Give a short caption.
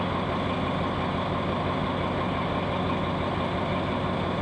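Alsthom AHK diesel locomotive idling steadily at the head of a tank-wagon train, its engine holding an even note.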